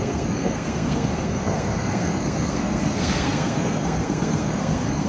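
Steady low rumble of the metro in an underground station passage, echoing off the marble walls, with a brief hiss about three seconds in.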